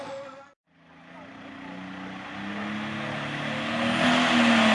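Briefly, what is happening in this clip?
Turbocharged diesel pulling tractors at full throttle dragging a weight-transfer sled. First a green tractor's engine holds one steady pitch.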